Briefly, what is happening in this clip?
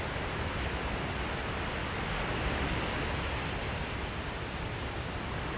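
Surf washing onto a sandy beach.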